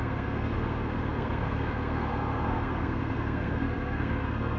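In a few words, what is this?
motorcycle engine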